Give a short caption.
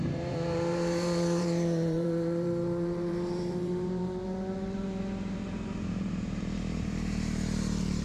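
Motorcycles passing one after another through a bend, their engines revving, with the pitch gliding down and rising again as they shift and go by.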